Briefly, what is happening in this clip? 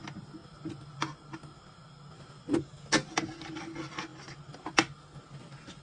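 Metal spoon clinking and knocking against a steel pot in scattered single strikes as peppers are scooped out.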